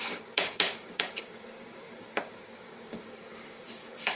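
Kitchen knife chopping onions on a cutting board: irregular sharp knocks, a quick run of them in the first second and a half, then a few single strokes spaced about a second apart.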